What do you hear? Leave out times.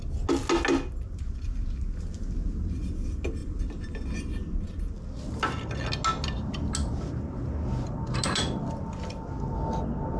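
Benchtop drill press running and cutting through steel angle with a step drill bit.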